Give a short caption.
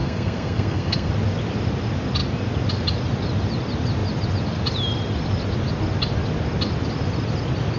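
Birds chirping: many short, high calls, several with a quick downward hook, scattered over a steady background hiss.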